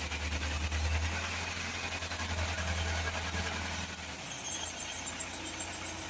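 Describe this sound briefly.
Agrimac 926 wheel loader's diesel engine working under load as the boom lifts a full bucket of sand and gravel.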